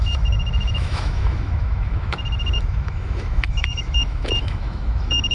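Metal-detecting pinpointer beeping at one high pitch, in short trains of rapid pulses and single beeps, signalling a shallow metal target in the soil. A steady low rumble runs underneath, with two sharp clicks about three and a half seconds in.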